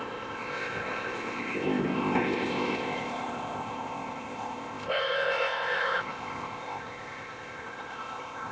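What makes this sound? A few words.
train horn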